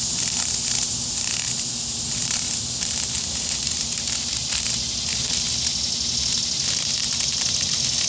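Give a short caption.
Cicada buzzing: a harsh, steady hiss with brief crackling spurts throughout.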